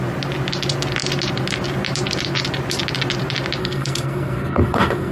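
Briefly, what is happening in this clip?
A pair of dice rattled in a cupped hand, a quick run of small clicks.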